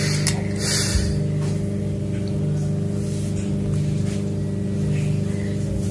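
A steady low hum with a slow pulse about once a second, the loudest thing throughout. Over it, a short rustle about a second in and a few faint clicks as a spinning reel is handled.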